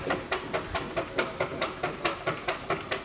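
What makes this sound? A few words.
machine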